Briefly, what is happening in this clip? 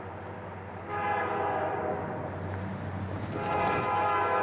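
Diesel freight locomotives sounding the air horn as they approach, in long blasts with a short one in between, repeated: the grade-crossing signal.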